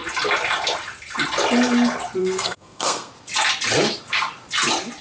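A light switch clicks off sharply about three seconds in, among irregular handling and movement noises in a small tiled bathroom.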